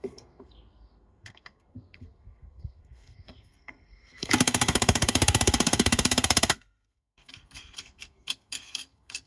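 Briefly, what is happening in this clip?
Pneumatic air hammer setting rivets in the steel base plate of a vintage fire bell, backed by a steel block: three short bursts of rapid hammering.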